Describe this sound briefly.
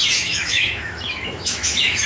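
Peach-faced lovebirds chirping continuously in quick high notes.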